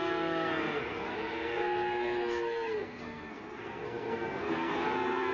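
Calves mooing: three long drawn-out calls, one at the start, one from about a half to two and a half seconds in, and one near the end, each dropping in pitch as it ends.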